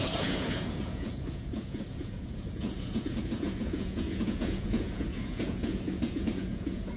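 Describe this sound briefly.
Freight train of covered hopper cars starting to roll after standing.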